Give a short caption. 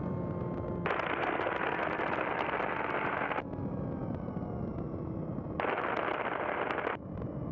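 Light aircraft in flight, heard from the open cockpit: the engine runs steadily under heavy wind and airflow noise.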